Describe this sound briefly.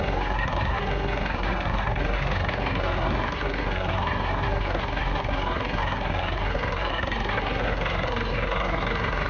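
Tractor engine idling steadily.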